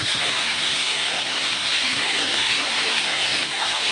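A loud, steady hiss with no distinct events in it.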